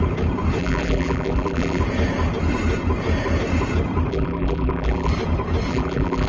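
Industrial soundscape: rhythmic mechanical clatter and rattling over a fast low pulsing. Near the end a held chord of steady tones comes in over it.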